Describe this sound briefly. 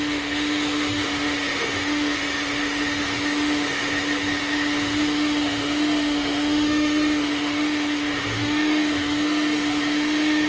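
Countertop blender motor running steadily, puréeing chopped peppers, onion, tomato and chili with water into a smooth sauce base.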